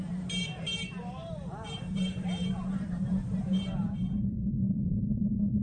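A steady low drone under a layer of voices and short horn-like toots. The upper layer cuts off suddenly about four seconds in, leaving only the drone.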